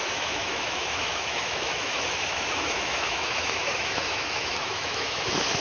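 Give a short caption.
Creek water flowing: a steady rush of running water.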